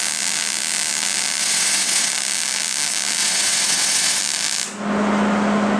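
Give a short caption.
MIG welder's arc laying a bead on the 1/8-inch-wall steel tube, sealing the lead inside.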